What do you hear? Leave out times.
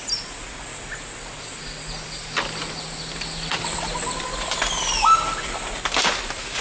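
Forest ambience.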